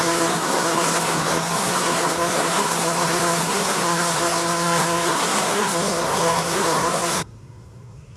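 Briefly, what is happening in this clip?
Motorboat engine running at a steady cruising speed, its even drone holding one pitch over the rush of water and wind past the hull.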